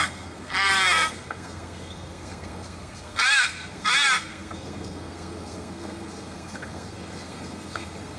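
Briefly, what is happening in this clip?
Australian raven calling.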